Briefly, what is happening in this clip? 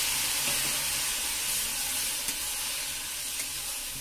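Water poured into a hot steel kadhai of spiced jackfruit pieces sizzles loudly, and the hiss slowly dies down as a steel spatula stirs, clicking now and then against the pan.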